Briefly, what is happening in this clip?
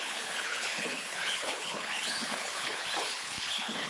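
Several radio-controlled UTV models racing on a concrete floor: their motors whine, rising and falling in pitch with the throttle, over a steady hiss.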